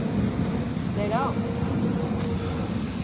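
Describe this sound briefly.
Steady low rumble of vehicle traffic and engines.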